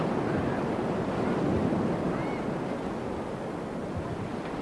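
Sea waves washing, a steady noisy wash that eases slightly after about three seconds.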